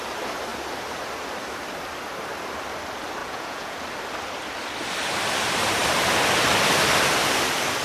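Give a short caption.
Steady outdoor rushing noise with no distinct events.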